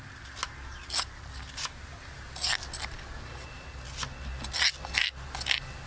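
Scattered clicks and short scrapes of a utensil against a stone mortar as pounded curry paste is scraped out onto a tray, over a low steady rumble.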